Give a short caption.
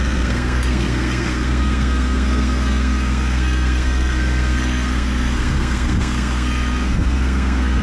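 Kubota B2620 compact tractor's three-cylinder diesel engine running steadily.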